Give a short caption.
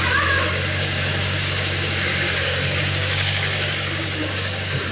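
Caterpillar mini excavator's diesel engine running steadily while it digs.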